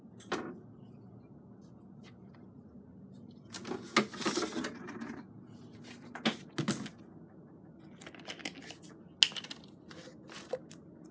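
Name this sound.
microwave oven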